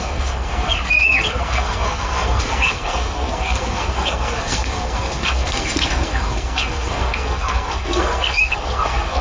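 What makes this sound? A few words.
animal calls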